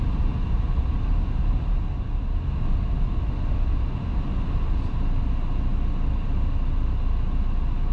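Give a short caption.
Steady cabin noise of a car driving along a country road: engine and tyre rumble heard from inside the car, running evenly at a constant speed.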